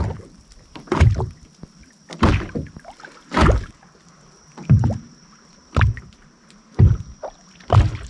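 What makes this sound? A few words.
boat hull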